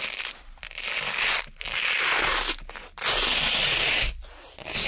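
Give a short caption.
Velcro (hook-and-loop) strips being ripped apart in a series of pulls with quiet gaps between them.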